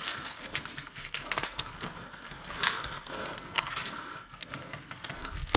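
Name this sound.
footsteps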